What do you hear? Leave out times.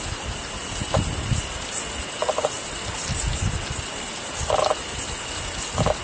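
Two hedgehogs eating chunks of wet food from a dish, with irregular soft smacking and chewing sounds, over a steady, high-pitched chirring of crickets.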